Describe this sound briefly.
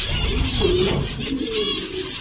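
A flock of zebra finches chattering with a dense, continuous stream of short high calls, while doves coo low underneath.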